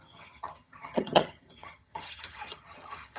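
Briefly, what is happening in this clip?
A person's voice murmuring indistinctly, with light handling sounds of paper being pressed and moved on a journal page.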